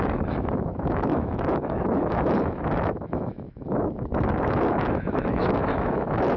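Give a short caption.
Wind buffeting the microphone in loud, uneven gusts.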